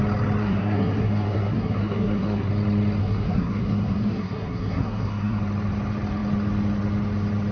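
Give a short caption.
Diesel engine of an articulated Karosa city bus running at close range, a steady low drone.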